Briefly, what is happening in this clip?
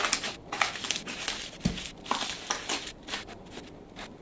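Scissors snipping through brown packing tape and plastic wrap on a tube-shaped parcel, with irregular crinkling and tearing of the wrapping.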